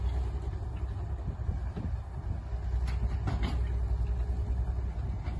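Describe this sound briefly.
Sleigh train being hauled over snow: a steady low rumble from the towing Caterpillar D6 crawler tractor's diesel.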